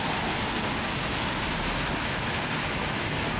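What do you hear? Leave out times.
City street ambience: steady traffic on wet roads, with rain falling.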